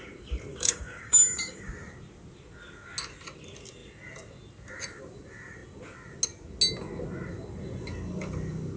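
Combination spanner clicking and clinking against the bolt and nut of a Bajaj Dominar 400's gear-shift linkage as they are tightened to take up play in the shifter: a few scattered sharp metallic clicks, the loudest about a second in.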